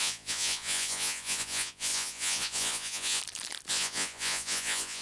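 Plastic-wrapped package of dried soba noodles squeezed and worked in the fingers: a dense run of crinkling crackles and squeaks from the wrapper and the dry noodles inside.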